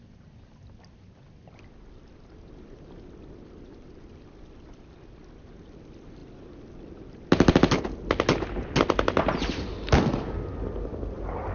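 Machine-gun fire in several short rapid bursts, starting about two-thirds of the way in, over a low rumble that swells during the first seconds.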